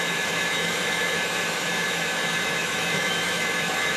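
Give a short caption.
KitchenAid Heavy Duty stand mixer running at top speed with its wire whisk whipping egg whites: a steady motor whine.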